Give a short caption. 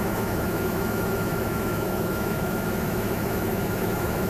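A John Deere T670i walker combine running under load as it harvests wheat.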